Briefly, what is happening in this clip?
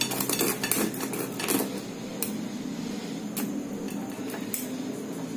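Kitchen knife cracking and scraping through a raw spiny lobster's hard shell against a cutting board, in irregular clicks and crunches as the blade is worked through.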